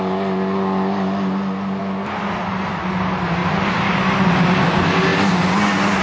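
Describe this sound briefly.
Rally car engine heard from inside the cabin.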